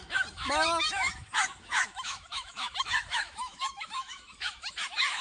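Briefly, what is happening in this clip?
Young white dogs barking and yipping in quick succession, many short calls one after another.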